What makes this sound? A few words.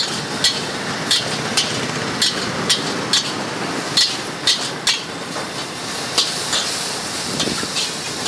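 wok spatula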